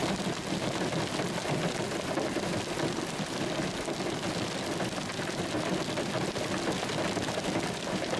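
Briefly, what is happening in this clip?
Hail and heavy rain pelting down, a dense steady clatter of many small impacts.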